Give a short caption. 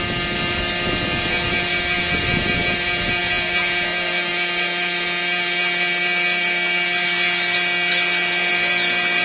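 Compressed-air spray gun spraying wood finish, its hiss over a steady buzzing motor hum, with a few light clicks early on.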